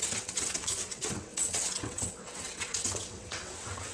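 A West Highland White Terrier pouncing at a grape on a tiled floor: its claws clicking and scrabbling on the tiles in quick, irregular taps.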